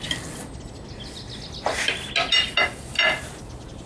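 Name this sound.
animal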